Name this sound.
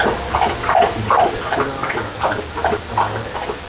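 dog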